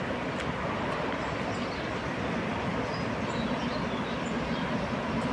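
Steady outdoor ambient noise with a few faint, short bird chirps.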